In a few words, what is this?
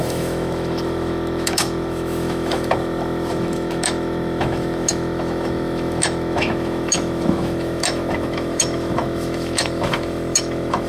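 jack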